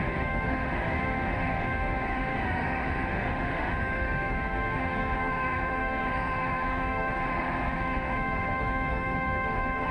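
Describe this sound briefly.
HobbyKing Bixler RC plane's electric motor and pusher propeller running at a steady pitch, a constant whine, with heavy wind rush over the nose-mounted camera's microphone.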